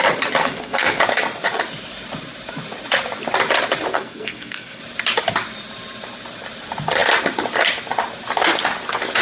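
A toy's packaging being opened by hand: repeated bursts of sharp crackling and clicking, as stiff packaging is pulled and handled.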